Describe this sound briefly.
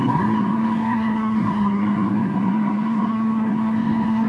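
Ford F-series pickup doing a long burnout.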